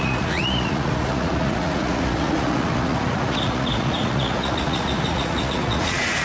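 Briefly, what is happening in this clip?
Steady outdoor traffic-type rumble and hiss, with three short rising chirps.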